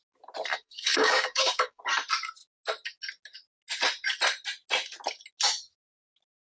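Gear sets of a Mitsubishi Evo X DCT470 dual-clutch transmission clicking and clinking as they are worked by hand into the transmission case: a run of irregular metal ticks and knocks, the loudest about half a second in.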